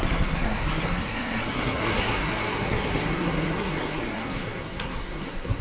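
Steady city street noise with traffic going by, with a low rumble throughout.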